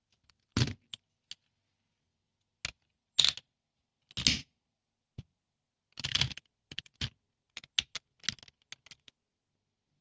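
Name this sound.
electric motor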